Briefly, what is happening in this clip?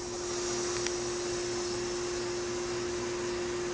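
Steady machine hum with one constant droning tone, over an even background noise.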